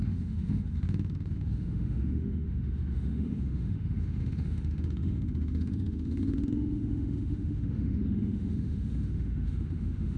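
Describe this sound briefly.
ATV engine running steadily, a continuous low drone with no big revs.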